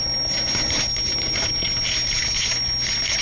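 Baseball trading cards being flipped through and slid against one another by hand: faint, quick rustling and light ticks. A steady low hum and a thin high whine run underneath.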